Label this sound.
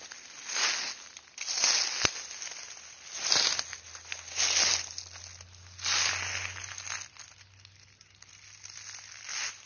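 footsteps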